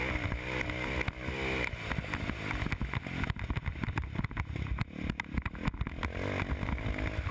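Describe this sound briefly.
Motocross dirt bike engine, heard from on the bike, revving up and down hard as it is ridden over a dirt track.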